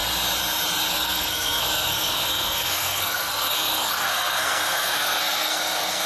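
Intex electric air-mattress pump running steadily, a motor whine over rushing air, blowing dust out of an open computer case.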